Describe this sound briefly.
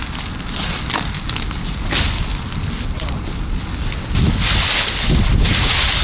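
Brush pile fire crackling with sharp pops, with wind rumbling on the microphone.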